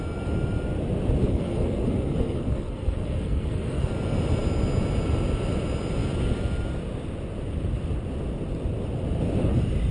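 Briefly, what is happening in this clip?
Airflow rushing over the microphone of a paraglider in flight.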